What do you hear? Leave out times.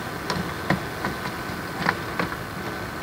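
Miele W1 toy washing machine running its rinse, faint.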